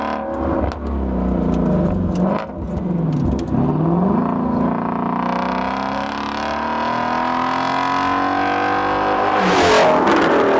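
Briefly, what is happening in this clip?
Exhaust of a 2016 Ford Mustang Shelby GT350's 5.2 L flat-plane-crank V8, revving up through the gears with the pitch repeatedly climbing and dropping.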